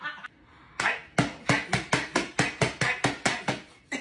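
Hands slapping rapidly on a kitchen countertop: a steady run of sharp knocks, about four or five a second, starting about a second in after a short lull.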